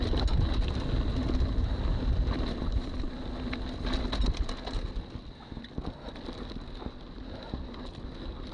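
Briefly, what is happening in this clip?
Mountain bike rolling down a bumpy dirt trail: wind buffets the microphone while the bike rattles and knocks sharply over bumps.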